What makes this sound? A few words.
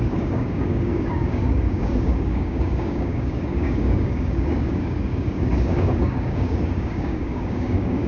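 train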